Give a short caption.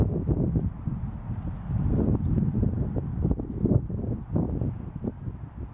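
Outdoor cricket-ground ambience.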